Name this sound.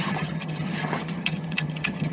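ratchet wrench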